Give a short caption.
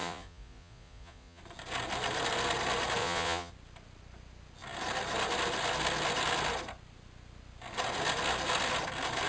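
Electric household sewing machine zigzag-stitching along the thick edge of a terry-cloth towel seam.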